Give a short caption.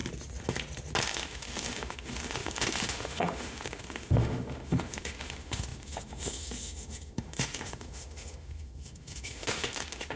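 Picsil gym chalk blocks crunching and crumbling as they are squeezed and broken by hand, a dense run of dry crackling crunches with small pieces dropping onto crushed chalk.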